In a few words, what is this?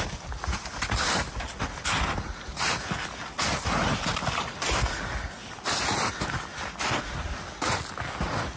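footsteps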